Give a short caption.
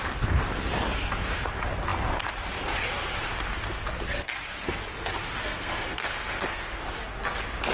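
Ice hockey in play on a rink: skate blades scraping the ice, many short sharp clacks of sticks and puck, and faint shouts from players.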